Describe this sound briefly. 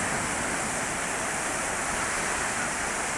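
Sea surf: small waves breaking and washing over the sand in a steady rush.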